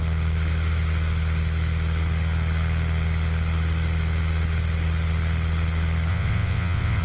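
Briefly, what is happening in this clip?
Cessna 182's piston engine and propeller running steadily in flight, a constant low drone with an even rush of airflow over it.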